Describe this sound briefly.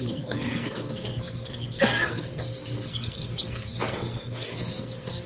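Small birds chirping now and then over a low outdoor background.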